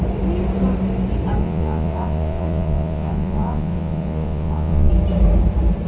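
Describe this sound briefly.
Steady low rumble of the Kintetsu 'Blue Symphony' electric train running along the line, heard inside the passenger cabin.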